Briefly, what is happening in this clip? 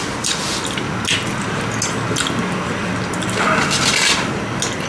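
Two people eating: chewing and mouth noises, with scattered light clicks of chopsticks against plates and bowls.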